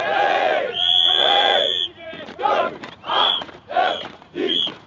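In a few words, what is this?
team chant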